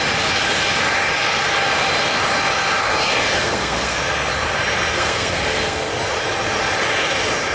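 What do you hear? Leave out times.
Boeing 737-700 BBJ's CFM56-7 turbofan engines running at taxi power, a steady jet rush with a high whine.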